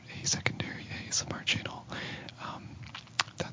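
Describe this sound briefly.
A man whispering continuously, his words broken by small sharp clicks.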